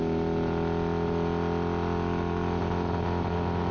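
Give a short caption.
Racing motorcycle's engine heard from onboard while ridden hard around a track, its note held at a nearly steady pitch.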